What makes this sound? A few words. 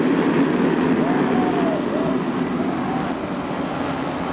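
motocross bikes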